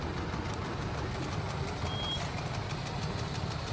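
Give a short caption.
Old car engine idling steadily with a fast, even ticking.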